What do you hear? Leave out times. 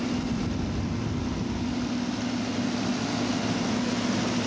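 Volvo D9 six-cylinder diesel engine of a generator set running steadily.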